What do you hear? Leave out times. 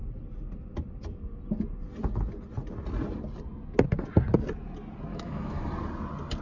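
Vehicle engine and road noise heard from inside the cab while driving slowly.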